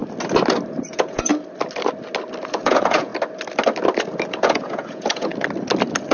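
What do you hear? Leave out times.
Split firewood being tossed from a pickup bed onto a pile.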